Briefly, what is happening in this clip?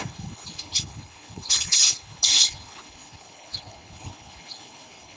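QT4-18 automatic hydraulic block machine running its automatic cycle.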